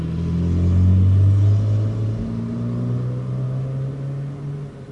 Lobster Pot car park, Dorset, UK - The noisy air vent at the Lobster Pot restaurant
In a fairly deserted spot, long after closing time, the Lobster Pot has a large ventilation shaft on its roof which emits this wheezy chord into the night. The last of the stragglers head home. Cars turn on the roundabout, kids and parents head back to their rented mobile homes or B&Bs.
23 July, 21:58